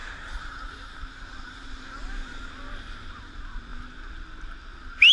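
Steady rushing wind noise on the microphone of a camera carried by a runner on wet pavement. About five seconds in comes one short, loud, quickly rising whistle-like squeak.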